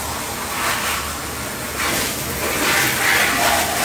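A steady, faint hiss of background noise with no speech in it. It grows slightly louder about three seconds in.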